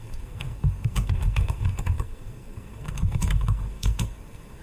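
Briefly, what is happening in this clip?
Typing on a computer keyboard: two short runs of keystrokes.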